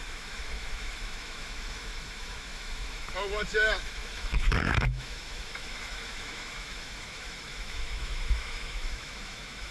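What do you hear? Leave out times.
Whitewater rapids rushing around a kayak, with low rumbling wind noise on the microphone.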